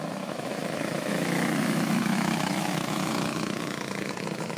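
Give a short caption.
A pack of cage go-karts running hot laps on a dirt oval, their small engines droning together.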